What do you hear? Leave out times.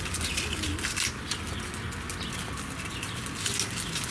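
Dry birch bark being pulled and torn apart by hand into strips for tinder: soft rustling and crackling with a few sharp snaps.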